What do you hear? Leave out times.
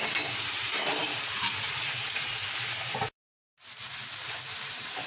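Radish greens and shrimp frying in oil in a frying pan: a steady sizzle while a spatula stirs and scrapes them, with occasional sharp taps of the spatula on the pan.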